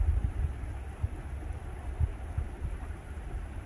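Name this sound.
stream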